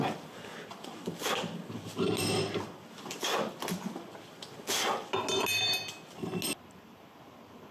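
Metal tools and parts clinking and knocking against each other on a workbench, a handful of separate sharp hits, some of them ringing briefly; the clatter stops abruptly about six and a half seconds in, leaving faint room noise.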